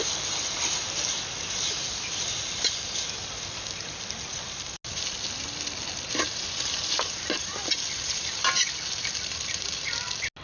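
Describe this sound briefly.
Green paste frying and sizzling in an aluminium pot while a metal ladle stirs it, scraping and clinking against the pot in short sharp clicks.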